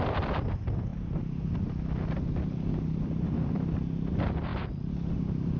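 Motorcycle engine running at a steady cruising speed, its note holding even, with wind rushing over the microphone in gusts.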